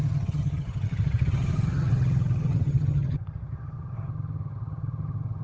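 KTM Duke 250's single-cylinder engine running as the bike rides along, growing louder for about three seconds. The sound then drops abruptly, about halfway through, to a quieter steady engine note.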